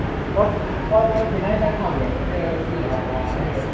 Metropolitan Park Station - In the station platform
In the station platform, Sony ECM-MS907, Sony Hi-MD MZ-RH1
高雄市 (Kaohsiung City), 中華民國, 29 March 2012